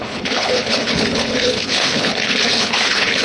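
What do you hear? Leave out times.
Clear plastic bag crinkling as hands handle the bagged cables inside it.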